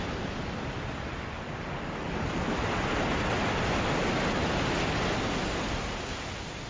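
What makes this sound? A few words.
ocean waves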